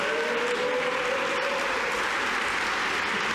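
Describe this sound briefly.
Audience applauding steadily.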